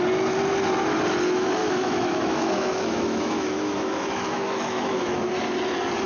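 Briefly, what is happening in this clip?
Dirt-track pro trucks' engines running as they lap the oval.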